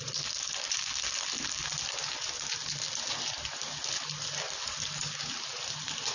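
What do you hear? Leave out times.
Balls of urad dal batter deep-frying in hot oil.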